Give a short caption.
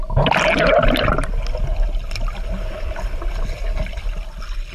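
Muffled gurgling water heard through a submerged action camera.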